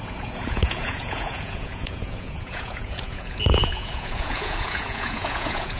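Water sloshing and gurgling around men wading and ducking under the surface, with two dull thumps, the louder one near three and a half seconds in.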